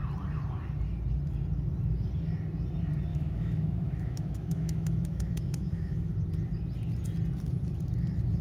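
Candy wrappers crinkling and clicking as lollipops are unwrapped and handled by hand, with a cluster of sharp crackles in the middle, over a steady low rumble.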